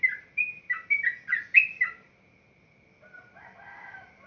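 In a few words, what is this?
animal call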